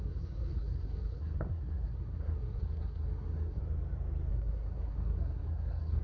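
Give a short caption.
A bird calling.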